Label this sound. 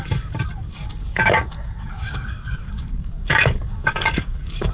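concrete block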